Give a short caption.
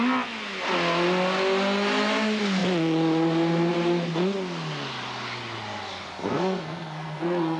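Hillclimb race car engines revving hard and falling back through gear changes as the cars accelerate up the hill, the pitch climbing and dropping again and again.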